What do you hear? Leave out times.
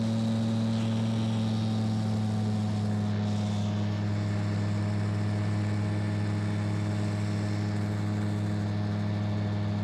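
Gyrocopter's engine and pusher propeller heard from inside the cockpit.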